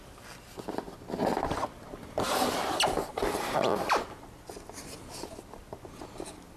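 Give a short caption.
Handling noise as a graphics card with a water block fitted is turned over and laid on a cardboard box.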